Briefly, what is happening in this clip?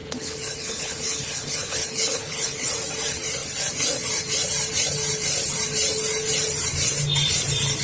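A flat spatula stirring and scraping bubbling jaggery syrup in an aluminium kadai, with a steady hiss from the boiling syrup.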